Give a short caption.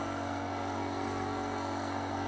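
A steady mechanical hum made of several held tones.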